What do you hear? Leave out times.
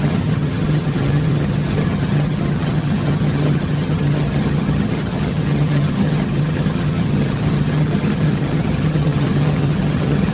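Cabin noise inside an Embraer E170 jet airliner on final approach with its landing gear down: a steady low rumble of airflow and engines.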